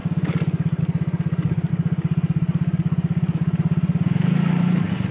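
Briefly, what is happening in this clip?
A small engine running steadily.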